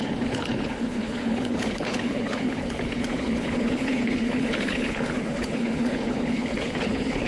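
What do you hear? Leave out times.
Steady vehicle running noise: a continuous rumble with a hum, unchanging throughout.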